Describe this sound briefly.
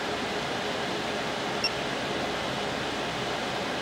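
Steady, even hiss-like noise, like a fan or running machinery.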